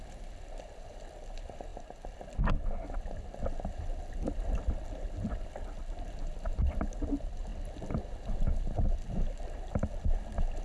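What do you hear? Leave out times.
Underwater ambience heard through a waterproof camera housing: a steady, muffled wash of water.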